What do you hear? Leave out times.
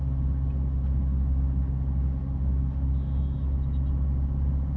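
A car's engine running steadily, heard from inside the cabin as a continuous low drone while the car drives.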